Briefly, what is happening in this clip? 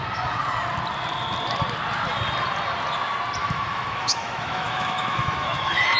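Volleyball tournament hall din: volleyballs being hit and bouncing on many courts as sharp smacks.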